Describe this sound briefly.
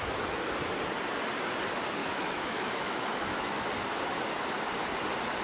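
Brook at the head of the Řezná river flowing steadily, a continuous even rush of water.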